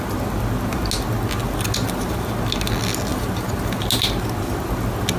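Small sharp plastic clicks and taps as a rubber tyre is worked onto a plastic wheel rim of a 1:24 scale die-cast model car and the wheel pieces are pressed together. A quick double click about three and a half seconds in is the loudest, and a few single clicks come before and after it.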